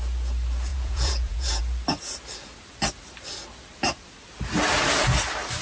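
A low steady hum that cuts off about one and a half seconds in, then a few soft clicks, then clothing rustling and a few dull handling thumps as someone moves right up to the microphone.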